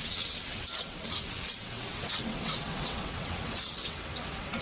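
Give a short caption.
A metal spatula scraping and knocking against a large iron wok as vegetables and spices are stir-fried, in irregular strokes over a steady sizzle.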